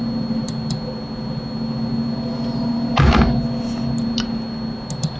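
A few light computer mouse clicks over a low steady hum, with one loud short thump about three seconds in.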